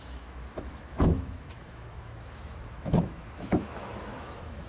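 An open car door being handled: three dull thumps, the loudest about a second in and two more close together around three seconds in.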